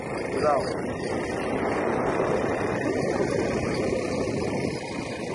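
Steady rush of wind buffeting the phone's microphone, with road noise, from riding on a moving motor scooter.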